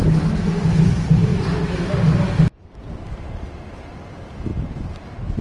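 Heavy rain pouring down, with wind rumbling on the microphone. About two and a half seconds in it cuts off abruptly, leaving a much quieter wet background.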